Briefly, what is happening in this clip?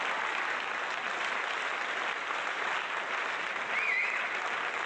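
Crowd applauding steadily, with a couple of short high whistles.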